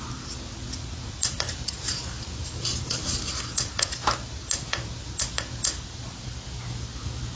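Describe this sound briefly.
Sharp hard-plastic clicks and soft rubbing as a QIAYA clip-on selfie ring light is handled, its spring clip worked open and shut.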